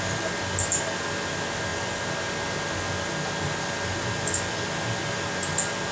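Steady low hum and hiss of room tone, with a few faint clicks about half a second in and again near the end.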